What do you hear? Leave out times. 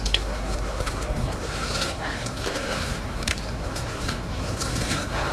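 Boiled eggs being peeled by hand: eggshell cracking and rubbing off in scattered small clicks and scrapes.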